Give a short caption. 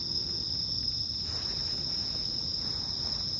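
Insects trilling in a steady, unbroken high-pitched drone, with a few faint clicks here and there.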